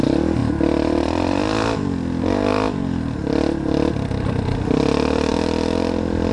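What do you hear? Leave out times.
2005 Yamaha TT-R230 dirt bike's single-cylinder four-stroke engine, its exhaust baffle removed, revving up and falling back again and again as the throttle is opened and closed. Occasional short clatters break in.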